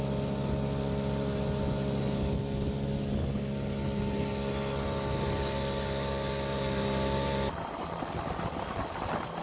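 Small outboard motor on a dinghy running at a steady, unchanging pitch while under way, with water and wind noise. About three-quarters of the way through, the steady engine note gives way abruptly to a rougher, noisier rush.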